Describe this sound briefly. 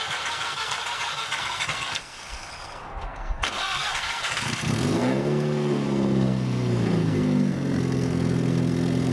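VW 1.8T four-cylinder engine cranked on the starter with its ignition coils unplugged, so it does not fire; the cranking only pumps oil to the new turbo.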